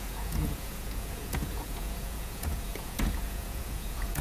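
A few sharp, separate clicks of computer keys as a value is typed in, the loudest about three seconds in, over a steady low hum.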